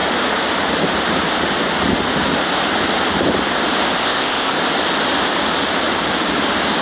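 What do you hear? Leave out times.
Selfoss, a wide horseshoe waterfall of glacial meltwater, pouring over a cliff edge in a loud, steady rush of water.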